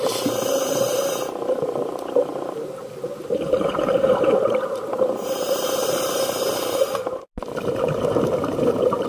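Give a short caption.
Scuba regulator breathing heard through a camera's underwater housing.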